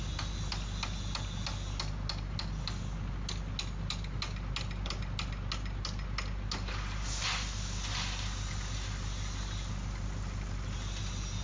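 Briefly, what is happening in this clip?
Isuzu NKR58E tipper's 4BE1 four-cylinder diesel idling steadily.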